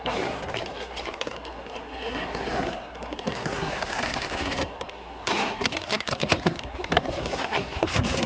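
A box cutter slicing along the packing tape of a cardboard box, a continuous scraping, then the tape and cardboard flaps being torn and pulled open with quick crackles and clicks after a short pause about halfway through.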